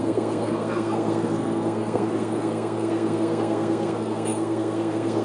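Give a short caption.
A steady, even mechanical hum, with faint distant voices over it.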